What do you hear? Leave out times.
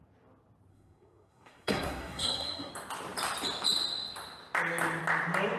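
A table tennis ball hit back and forth in a long, steady rally.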